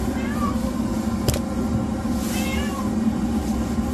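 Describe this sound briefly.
Ginger tabby cat meowing repeatedly.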